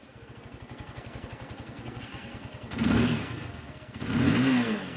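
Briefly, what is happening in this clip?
Hero Karizma XMR 210's single-cylinder engine revved in neutral.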